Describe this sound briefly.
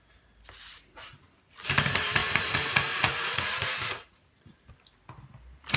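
Cordless drill-driver backing out Phillips screws from a vacuum cleaner's carpet head. It makes two runs of the motor with a fast clicking.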